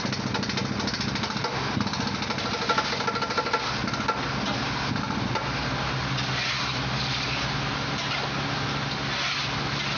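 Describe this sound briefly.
Compact borewell drilling rig at work.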